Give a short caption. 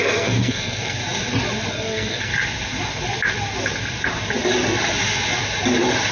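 Spice-coated potatoes frying in mustard oil in a steel kadai, a steady sizzle with a few sharp taps and clicks.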